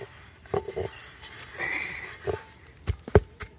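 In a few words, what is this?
mortar and pestle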